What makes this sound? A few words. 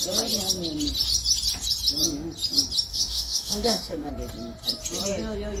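barn swallow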